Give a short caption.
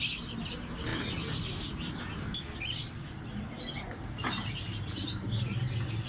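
Domestic pigeons cooing in a cage, several low gliding coos spread through, over a continuous busy chirping of small birds.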